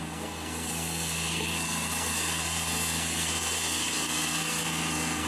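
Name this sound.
light aircraft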